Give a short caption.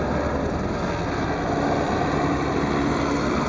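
Light helicopter flying in and coming in close: a steady rotor drone with a thin high whine that rises slightly in pitch early on.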